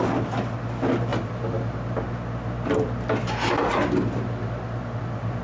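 Cardboard packaging handled: a toy's retail box scraping and sliding out of a corrugated shipping box, in several short rubbing scrapes, over a steady low hum.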